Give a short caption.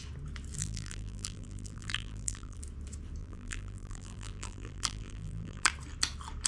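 A person chewing and crunching food at close range, with many sharp crunches and wet mouth clicks, over a steady low hum.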